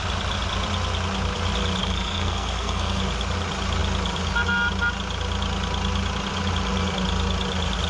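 Diesel engines of two blue farm tractors running under load in tandem, hauling a trolley heaped with sugarcane, a steady low throb with a fine rapid ticking above it. A brief high toot about four and a half seconds in.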